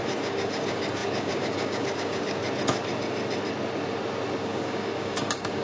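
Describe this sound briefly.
Metal lathe running, an insert tool turning a pin between chuck and tailstock centre.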